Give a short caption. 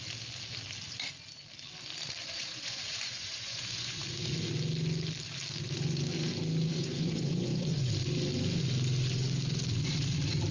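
Shrimp frying in butter and garlic in a wok, a steady sizzle, stirred and scraped with a silicone spatula that gives scattered clicks and knocks against the pan.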